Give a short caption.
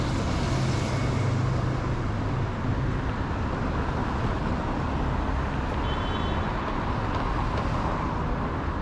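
Busy city street traffic: a steady rumble of car engines and tyre noise, with vehicles swelling louder as they pass.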